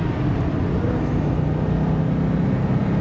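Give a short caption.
1998 Ford Mustang Cobra's 4.6-litre DOHC V8, heard from inside the cabin with tyre and road noise.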